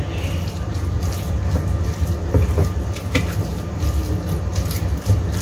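Hands rubbing a dry spice mix into raw bone-in chicken thighs on a plate: soft wet handling of the meat with scattered light clicks, over a steady low hum.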